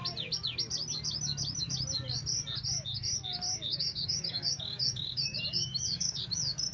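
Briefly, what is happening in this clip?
Caged Oriental skylark singing non-stop.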